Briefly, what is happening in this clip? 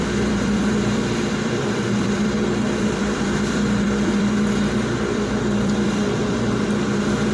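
Steady, unchanging mechanical hum with a low drone, heard from inside a parked vehicle with its engine and air conditioning running.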